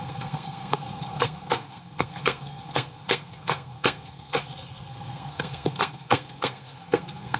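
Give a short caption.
Cleaver chopping raw chicken on a wooden chopping board.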